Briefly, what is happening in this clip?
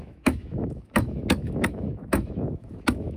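Hammer tacker driving staples through roofing felt into plywood decking.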